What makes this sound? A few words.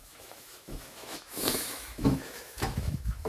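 footsteps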